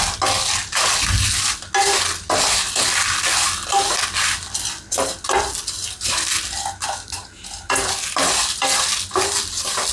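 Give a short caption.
Wooden spatula stirring and scraping dry whole spices and grated coconut around a kadai as they dry-roast without oil: a steady run of irregular rattling scrapes.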